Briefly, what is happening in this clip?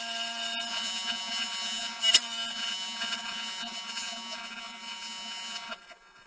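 Scroll saw running and cutting thin wood: a steady motor hum with a fine sawing rasp.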